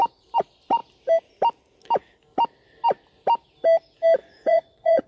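Metal detector beeping in short, evenly spaced tones, about two or three a second, as the coil is swept back and forth over a coin. The beeps are at a higher pitch at first, with a lower tone joining more and more of them in the second half. This is the detector's response to the target, which the detectorist calls a heavy signal.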